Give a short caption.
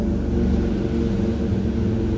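Steady low hum and rumble of room background noise, with several low tones held level throughout.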